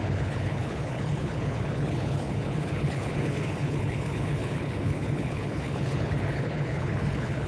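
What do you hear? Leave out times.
Diesel locomotive running under way, heard from inside the cab: a loud, steady mix of engine drone and wheels on the rails, with a strong low hum.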